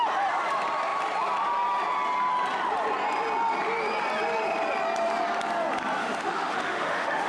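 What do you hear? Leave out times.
A high school basketball crowd in a gym cheering and yelling at a buzzer-beating, game-winning dunk.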